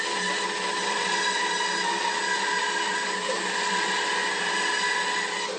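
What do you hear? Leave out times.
Bandsaw ripping a 3.5 to 4 inch thick block of green sweet gum, a steady machine whine while the blade is under load.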